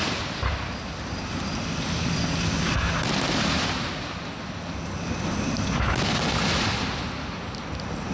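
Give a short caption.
Aerial firework shells bursting.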